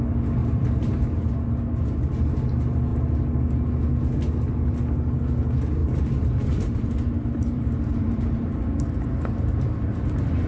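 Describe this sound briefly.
A bus running along the road, heard from inside on the upper deck. There is a steady low engine and road rumble, with occasional light rattles from the body.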